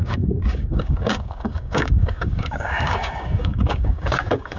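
Hand tools and metal parts clinking a few separate times, with low rumbling handling noise between the clinks.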